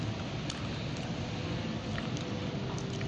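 Steady background noise of a fast-food restaurant dining room, with a few faint clicks.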